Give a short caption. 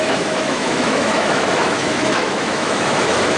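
Narrow-gauge train running, heard from on board: a steady rumble and rattle of wheels on track.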